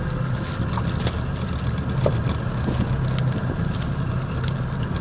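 Small boat's engine idling steadily with a low hum, and a few faint clicks over it.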